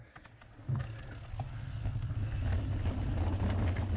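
Wind rumble on a handlebar-mounted camera's microphone, with mountain bike tyres rolling over a dry dirt trail as the bike picks up speed downhill. A few sharp rattles come in the first second. The rumble builds over the next second or so and then holds steady and loud.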